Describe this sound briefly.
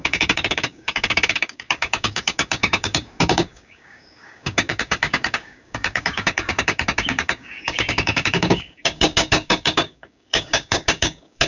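Hand wood-carving chisel and gouge cutting into a wooden relief panel.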